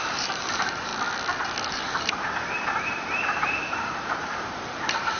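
Runs of short, high whistled calls from an unseen animal in the woods: two notes at the start, then four in a quick series near the middle.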